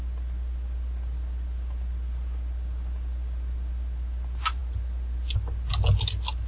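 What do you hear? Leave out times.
Typing on a computer keyboard.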